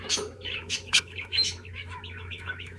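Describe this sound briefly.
Budgerigars chirping and chattering in quick, irregular short calls.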